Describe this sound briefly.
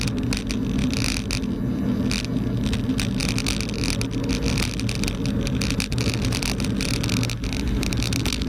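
Mountain bike rolling fast over a rough dirt road, heard from a camera mounted on the handlebars: a steady rumble of wind on the microphone, with constant clicks and rattles from the tyres and bike over the bumpy surface.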